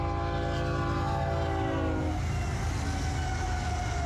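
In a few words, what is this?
train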